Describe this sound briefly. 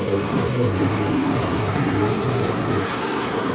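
Pulp egg tray forming machine running.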